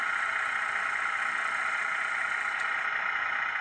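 H0 model railway running, with the BR 245 model locomotive on the traverse: a steady, even hum with no change in pitch, and a faint tick about three seconds in.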